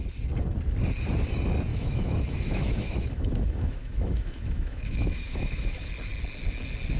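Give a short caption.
Mountain bike descending a dirt trail at speed: wind buffeting the microphone over the rumble of tyres on loose dirt.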